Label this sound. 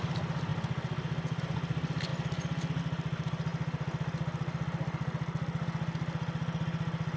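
dog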